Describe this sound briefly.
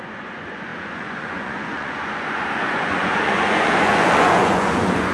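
A road vehicle passing close by.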